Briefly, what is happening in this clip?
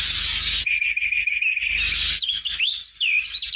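Dense, continuous chirping and chattering of a flock of small birds, many overlapping short calls and whistles.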